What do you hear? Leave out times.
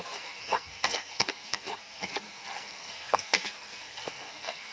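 Chicken, chillies and basil leaves sizzling in a metal wok as they are stir-fried, with a metal spatula scraping and clicking against the pan at an irregular pace.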